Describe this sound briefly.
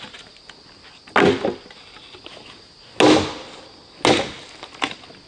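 A small hatchet chopping and splitting weathered dead wood.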